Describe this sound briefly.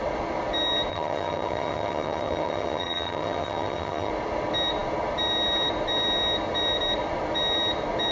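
Multimeter continuity beeper sounding in short, irregular beeps of one high tone as the probes touch a circuit line on the logic board.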